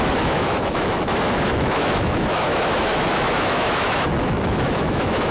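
Loud, steady wind buffeting the microphone over rushing water and waves.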